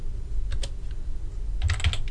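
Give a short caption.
Computer keyboard being typed on: single key clicks and short quick runs of keystrokes, over a low steady hum.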